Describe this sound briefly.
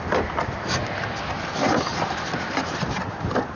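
Plastic air filter housing cover of a 2011 Chevy Traverse being lifted and wiggled free by hand.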